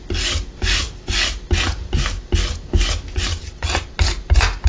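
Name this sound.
scraper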